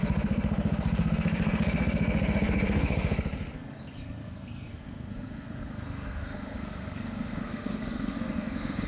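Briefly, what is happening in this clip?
Vespa GTS 300 Super's single-cylinder four-stroke engine running steadily, heard close to its exhaust.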